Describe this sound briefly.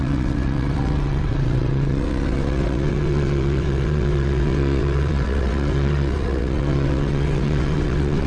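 ATV engine running under way, its pitch rising and falling with the throttle.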